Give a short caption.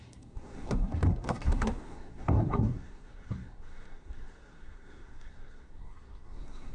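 A quick series of heavy knocks.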